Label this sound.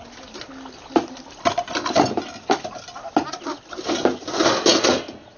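dishes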